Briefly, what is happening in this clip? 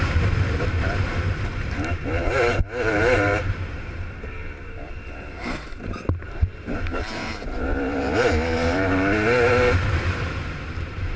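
Dirt bike engine heard from the bike itself, revving up and down as it accelerates and backs off along a rough off-road track, with many sharp knocks mixed in.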